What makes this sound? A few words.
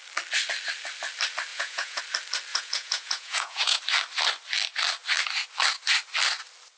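sieve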